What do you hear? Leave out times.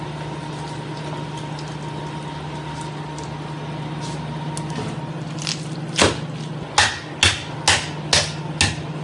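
Steady kitchen hum, with a few scattered knocks on a cutting board after the cut.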